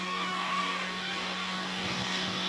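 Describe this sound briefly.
Tray drier's electric blower fan and motor running, a steady hum with a constant low tone and a rushing air noise.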